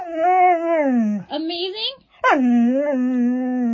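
Husky 'talking': one drawn-out call that slides down in pitch over about a second and a half, then, after a short pause, a second longer call that drops quickly and then holds a steady pitch.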